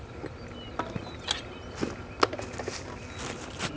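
A series of light, separate knocks and clicks from handling and moving about outdoors, more of them near the end, with a few faint bird chirps.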